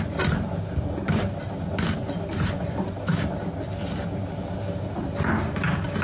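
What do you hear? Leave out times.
Santoku-style knife chopping onion on a wooden cutting board.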